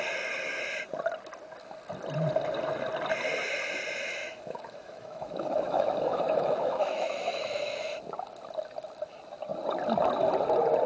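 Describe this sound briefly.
A scuba diver breathing through a regulator underwater.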